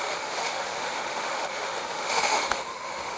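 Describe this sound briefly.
Petrol brush cutter running steadily as its metal blade cuts through weeds and grass, with a few sharp ticks through the run.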